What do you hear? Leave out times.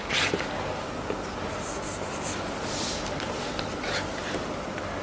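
Marker pen scratching and squeaking faintly on a whiteboard as letters are written, in short strokes with pauses between them.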